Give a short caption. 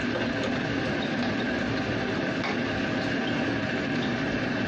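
Ground pork cooking in a stainless steel saucepan and being stirred with a spatula: a steady sizzle.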